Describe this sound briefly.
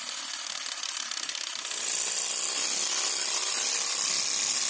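Small model Stirling engine car running, its flywheel and crank mechanism rattling rapidly as the car rolls on a concrete floor.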